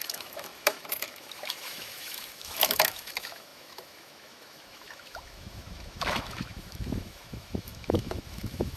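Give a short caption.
Irregular water splashes and sharp knocks around a kayak while a hooked fish is played on rod and reel.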